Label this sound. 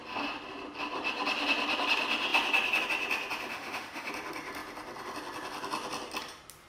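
handsaw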